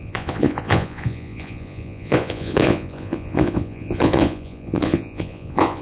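Clear plastic storage tub handled and its lid fitted and latched shut: a run of irregular sharp plastic clicks and knocks.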